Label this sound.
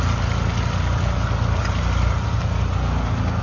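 UTV engine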